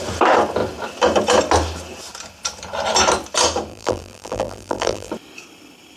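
Steel bar clamps being set and tightened by hand on wooden pressure blocks during a glue-up, with irregular metallic clicks and scrapes from the sliding jaws and turning spindles. It cuts off suddenly a little after four and a half seconds in.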